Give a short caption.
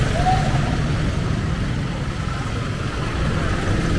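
Street traffic on a wet road.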